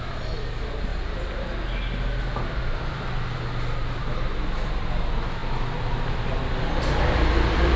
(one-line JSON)
{"title": "北斗紅磚市場, Beidou Township - Walking in the old building market", "date": "2017-04-06 10:33:00", "description": "Walking in the old building market, Traffic sound, sound of the birds", "latitude": "23.87", "longitude": "120.53", "altitude": "40", "timezone": "Asia/Taipei"}